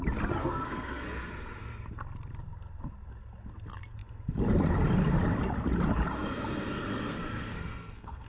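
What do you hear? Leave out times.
A scuba diver breathing through a regulator underwater.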